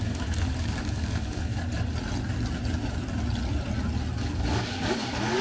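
Drag race car engine running with a heavy, loud low rumble; about five seconds in its pitch rises as it revs up, then holds at a higher steady note.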